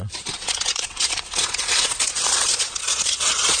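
A paper fuel receipt being crumpled in the hand: a dense, irregular crackling of paper.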